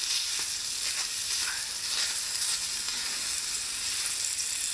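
Diced bacon sizzling hot in a small frying pan over an alcohol burner, with a utensil stirring and scraping the pieces around the pan.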